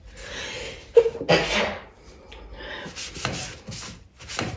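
A cloth rubbing and wiping the plastic base of an Ideal Automatic sewing machine in a series of short strokes, with a sharp knock and a louder rub a little over a second in.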